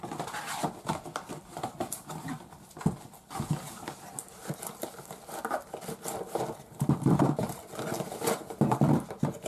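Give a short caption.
Handling noise on a table: cardboard boxes and plastic figures knocking and clicking as they are moved.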